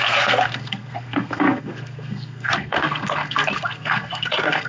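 Dishes being washed by hand: water sloshing and splashing in irregular bursts.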